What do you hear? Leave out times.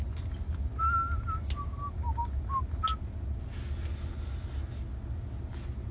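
Steady low rumble of a car cabin on the move.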